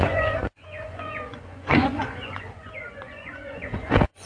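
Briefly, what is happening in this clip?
A homemade bamboo bow shooting an arrow.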